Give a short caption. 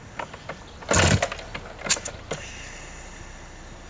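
1981 Maico 490 two-stroke single-cylinder dirt bike engine starting.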